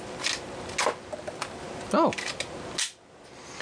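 A small plastic toy bow being handled in the hands: a few sharp plastic clicks, the loudest about a second in and again near the end.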